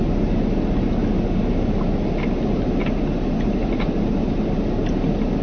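Steady low rumble inside a parked car that is running, with a few faint clicks of a plastic spoon against the ice-cream cup between about one and a half and three and a half seconds in.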